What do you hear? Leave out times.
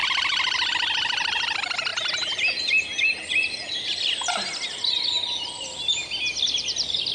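Many wild birds singing and chirping at once, overlapping trills and short calls.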